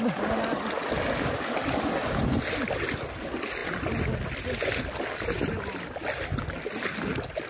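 Shallow water splashing and sloshing as several people wade quickly through it, knee-deep.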